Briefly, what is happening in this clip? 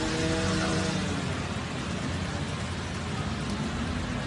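Road traffic driving through a flooded street in heavy rain: vehicle engines running, their pitch rising and falling, over a steady hiss of rain and water.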